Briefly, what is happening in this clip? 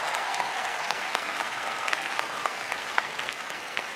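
Large arena audience applauding, a steady sound of many hands clapping.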